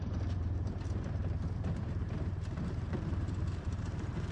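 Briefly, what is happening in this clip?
Four-wheeler engine running steadily while driving over rough field ground.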